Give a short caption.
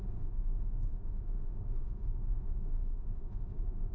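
Steady low rumble of road and tyre noise heard inside the cabin of a Tesla electric car cruising at low city speed, with no engine sound.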